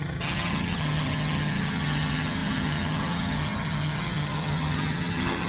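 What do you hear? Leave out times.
Super stock garden pulling tractor engine running hard under the load of a weight-transfer sled.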